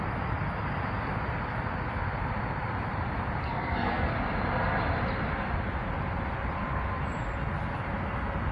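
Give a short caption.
Outdoor ambient noise.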